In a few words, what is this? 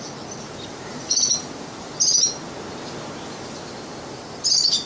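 swallow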